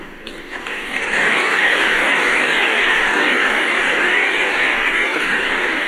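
A large audience applauding, swelling a little over half a second in and then holding steady.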